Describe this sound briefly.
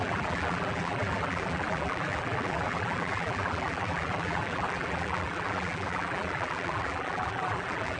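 Opera house audience applauding steadily, a dense, even clapping.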